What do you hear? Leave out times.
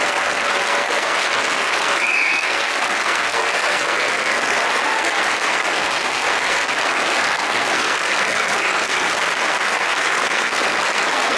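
Concert audience applauding steadily after a band piece, a dense, even clatter of many hands clapping.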